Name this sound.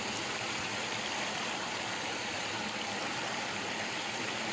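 spillway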